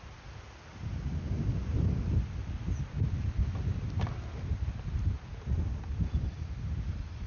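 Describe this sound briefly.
Wind buffeting the microphone, an uneven gusting low rumble, with a couple of faint sharp clicks.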